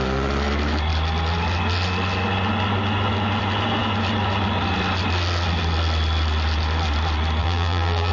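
Yamaha Fazer 1000 (FZ1) inline-four engine running steadily at low revs as the bike rolls slowly down the pit lane. The sound cuts off suddenly just before the end.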